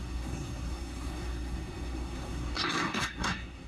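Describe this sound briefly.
Aluminium lid clinking against a metal caldero as it is set on.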